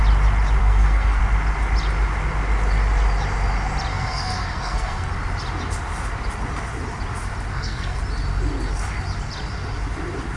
Night Birds - Parque Vale do Silêncio, R. Cidade de Negage 193, 1800 Lisboa, Portugal - Night Birds - Parque Vale do Silêncio
Night birds in urban surrounding. Recorded with SD mixpre6 and a pair of 172 primo clippys (omni mics) in AB stereo setup.